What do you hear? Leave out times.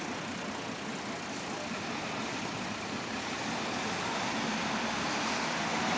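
Street traffic with city bus engines running as the buses pass and turn in the street below.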